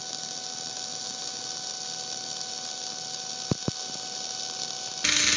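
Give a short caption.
MIG welding arc on a steel T-joint.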